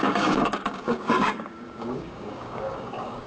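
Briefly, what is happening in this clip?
Glass saucepan lids and cookware clinking and knocking together as a lid is picked out of a kitchen cabinet.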